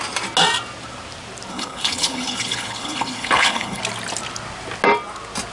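Water splashing and sloshing in a stainless-steel bowl as a raw mutton leg is rubbed and washed by hand. There are a few short sharp splashes or knocks against the bowl; the loudest comes about half a second in and another near the end.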